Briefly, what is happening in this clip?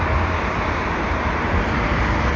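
Steady low rumble of distant road traffic, even in level throughout.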